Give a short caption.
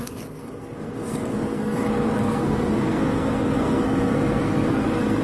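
John Deere 75D excavator's diesel engine idling steadily.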